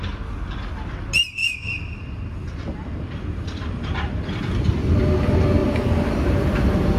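Renfe Class 447 electric multiple unit pulling into the platform: a brief high-pitched horn toot about one and a half seconds in, then a rumble of wheels and a motor whine that grow louder as the train runs past close by.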